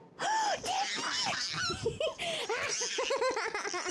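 Toddler laughing in a quick run of short giggles, starting about half a second in.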